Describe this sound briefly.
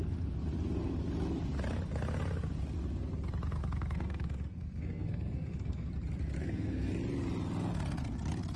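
A line of cruiser and touring motorcycles riding slowly past one after another, their engines running loud and revving, the pitch rising and falling over and over.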